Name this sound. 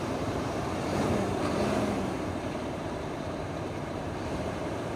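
truck engine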